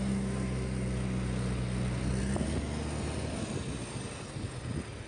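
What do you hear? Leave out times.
Diesel engines of heavy earthmoving machinery running under load.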